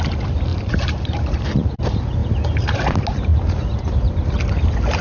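Water sloshing and splashing from a hooked bass being played at the bank. Scattered clicks run through it, with a sharp tap about three seconds in.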